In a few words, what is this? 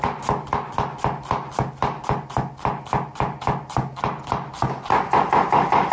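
knife chopping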